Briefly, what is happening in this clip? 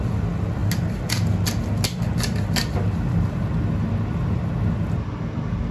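Steady low fan hum from the kitchen under a frying pan of tomato sauce cooking on an induction cooktop, stirred with chopsticks.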